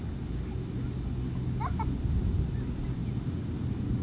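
Outdoor ambience with a steady low rumble, and a couple of short rising bird chirps about two seconds in.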